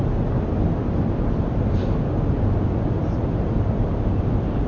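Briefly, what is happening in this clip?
Steady low rumbling wind noise on the microphone from the draft of overhead ceiling fans, swelling softly a few times.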